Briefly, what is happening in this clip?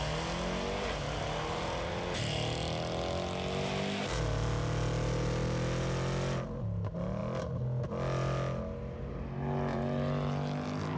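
Range Rover Sport SVR's 5.0-litre supercharged V8 accelerating hard and revving through the gears, its pitch climbing and dropping again and again with each upshift.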